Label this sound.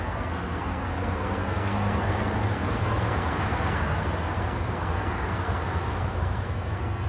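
train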